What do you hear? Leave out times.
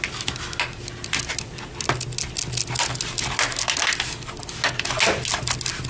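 Plastic bottom panel of a laptop being pried off with a plastic pick.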